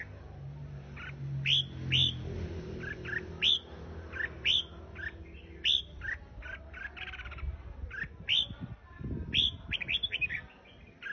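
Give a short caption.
Red-whiskered bulbul singing: loud, quick phrases of short whistled notes that sweep up and down, broken by brief pauses.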